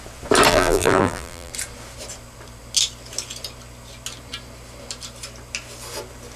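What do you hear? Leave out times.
A 1-ton Harbor Freight arbor press with a Freechex II die punching and forming gas checks from a strip of aluminum roof flashing.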